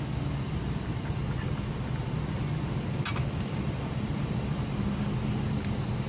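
Steady low rumble of traffic with a propane camp stove burning under a boiling canteen cup. About halfway through comes one sharp metallic clink as the canteen cup's metal lid is set down on the stove stand.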